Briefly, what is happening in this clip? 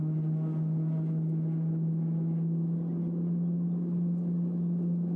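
Let L-410 UVP-E20 twin turboprop heard from inside the cabin at takeoff power on the takeoff roll.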